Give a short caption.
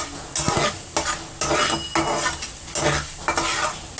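Metal spatula scraping and tapping an aluminium kadai, stirring chana dal and mustard seeds as they roast in hot oil, over a steady sizzle. This is the tempering stage of aval upma, with the dal being browned before the onions go in.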